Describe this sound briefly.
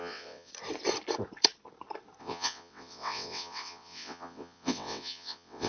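Close-miked wet chewing and lip smacking of a man eating spicy braised fish, a dense run of short smacks and clicks.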